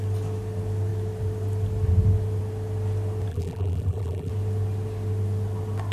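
A steady low hum, with a low bump about one and a half seconds in and a few light clicks near the end as a metal ladle and silicone spatula drop thick cake batter onto a steel tray.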